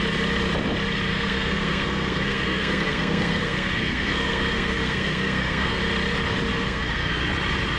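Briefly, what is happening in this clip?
Honda CRF300 Rally's single-cylinder engine running under way on a trail ride, a steady drone.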